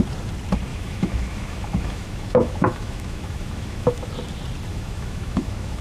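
Soft footsteps, then a tray and a porcelain bowl set down on a wooden table with two sharp knocks about two and a half seconds in, followed by a lighter ringing clink of the bowl a little later.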